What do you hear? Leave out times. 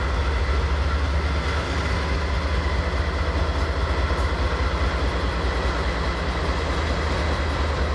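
Freight train's diesel locomotives rolling across a steel girder bridge: a steady low engine drone with the wheels clacking over the rails.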